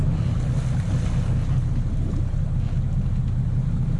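Steady low rumble of the sportfishing boat's engine running, with wind noise on the microphone.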